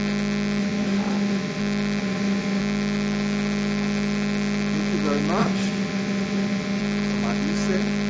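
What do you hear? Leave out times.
A steady electrical hum made of several fixed tones, the loudest of them low-pitched, with no change in level.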